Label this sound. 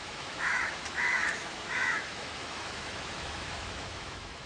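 crow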